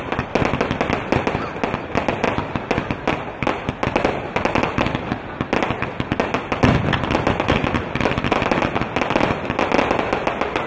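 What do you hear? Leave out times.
Fireworks display.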